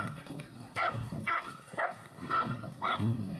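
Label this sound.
dog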